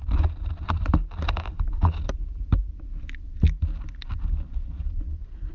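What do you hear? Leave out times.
Water sloshing and knocking against a GoPro's waterproof housing as the camera dips below the surface, over a steady low rumble.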